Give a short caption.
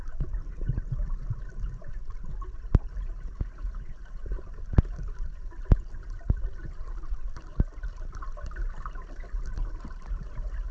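Underwater sound picked up by a GoPro camera in its housing: a muffled watery wash with scattered clicks and knocks.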